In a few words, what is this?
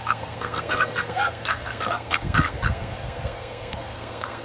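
duck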